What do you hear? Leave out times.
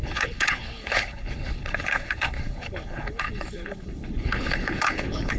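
Handling knocks and clicks on a pole-mounted action camera and paragliding harness gear.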